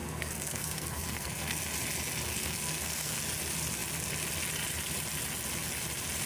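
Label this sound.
frying food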